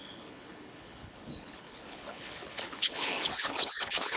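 Small birds chirping faintly. From about two seconds in, a quick run of rustling, scraping and knocking as a long fishing pole is handled and unshipped to land a hooked fish.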